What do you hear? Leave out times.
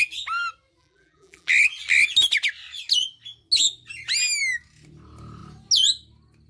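Asian pied starling (jalak suren) singing in repeated phrases of rapid chattering and whistled, gliding notes.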